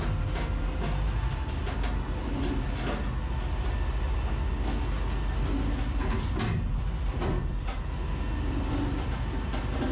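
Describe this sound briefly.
Steady low rumble of the rollback tow truck's engine running to power its winch.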